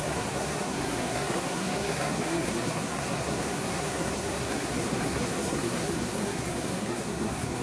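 Rice milling machine running steadily, a constant dense mechanical noise with a steady low hum.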